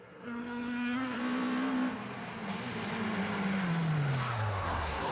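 Peugeot 206 rally car's engine held at high revs, then the revs fall away steadily over about three seconds as it comes off the throttle. Rising tyre skid and scrabble on the loose road surface as the car slides toward the roadside.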